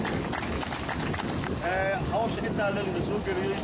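A man's voice speaking into a handheld microphone, over a continuous rough background noise.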